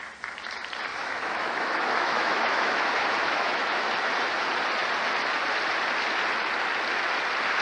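A large audience applauding: a few separate claps at first, then the applause swells over about two seconds and holds steady.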